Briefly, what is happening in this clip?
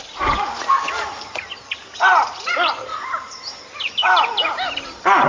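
A baboon troop giving alarm calls at a leopard.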